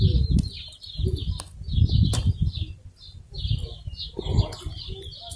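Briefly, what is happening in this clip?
Outdoor garden ambience: birds chirping, with many short high chirps all through, under low thumps and rumbles of the handheld camera being moved.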